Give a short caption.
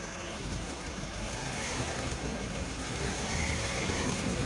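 Truck engine running at low speed while manoeuvring, with a whine that rises and falls in pitch several times as it speeds up and slows down.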